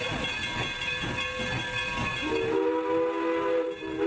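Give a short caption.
Steam locomotive hissing and chuffing in a steady rhythm.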